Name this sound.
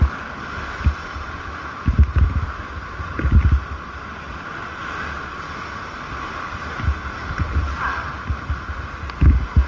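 rapids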